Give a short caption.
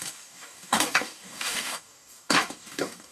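Gloved hands scraping and clearing loose cement rubble and brick fragments inside the firebox of a brick-and-cement stove. The result is irregular scrapes and knocks of gritty debris.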